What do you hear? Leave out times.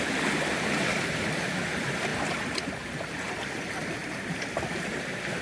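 Small waves washing on the shore with steady wind.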